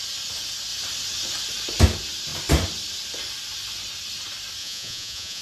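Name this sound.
pressure cooker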